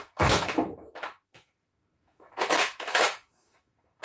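Zuru X-Shot Regenerator toy foam-dart blaster being primed and fired: a string of sharp plastic clacks and snaps from its mechanism, coming in small groups with short silences between.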